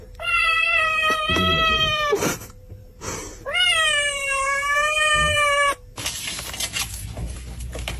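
A kitten meowing twice, two long drawn-out meows of about two seconds each, the second rising at its start. Then a quieter stretch of faint noise and a few clicks.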